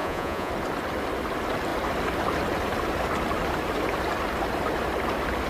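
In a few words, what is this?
stream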